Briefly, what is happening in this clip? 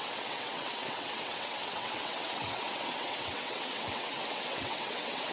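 Steady rush of the waterfall and stream below.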